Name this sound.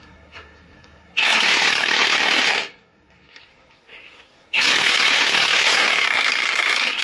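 impact wrench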